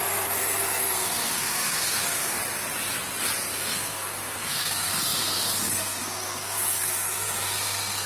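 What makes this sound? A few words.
vacuum cleaner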